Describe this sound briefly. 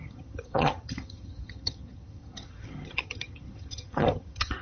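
Close-miked drinking from a glass pitcher through a straw: wet sipping and swallowing sounds with small drips and clicks.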